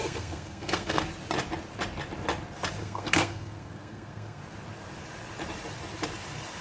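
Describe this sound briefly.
Spiced tomato masala sizzling in a steel kadai over a gas flame.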